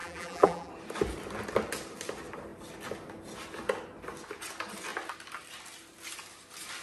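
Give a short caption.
Vinyl decal sheets and plastic dirt-bike panels being handled on a table: scattered small rustles and clicks.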